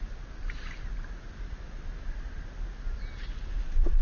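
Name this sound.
human voice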